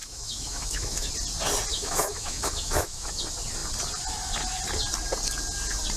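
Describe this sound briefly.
Close-up slurping and chewing of noodles: repeated wet mouth clicks and sucking sounds. A steady high hiss runs underneath.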